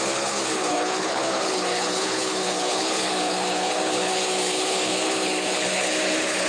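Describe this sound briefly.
Mini modified pulling tractors' supercharged V8 engines at full throttle under load.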